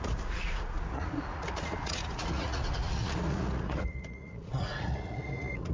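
Vehicle sounds: a low engine rumble with knocks and clunks, and a loud thump about three and a half seconds in and another near the end. From about three and a half seconds in, a high vehicle warning chime beeps on and off about once a second.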